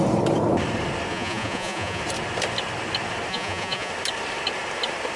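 Car cabin noise while driving: a steady hum of tyres and engine on the road. In the second half a light regular ticking comes in, about two or three ticks a second, with a couple of sharp clicks.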